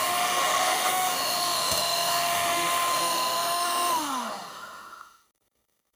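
Electric hand mixer running steadily, its beaters whipping a thick white cream. About three and a half seconds in it is switched off, and the motor hum falls in pitch as it winds down to silence.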